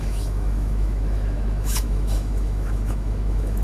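A zip-up jacket being unzipped and taken off: a few short rustles and a zip, the sharpest about two seconds in, over a steady low room hum.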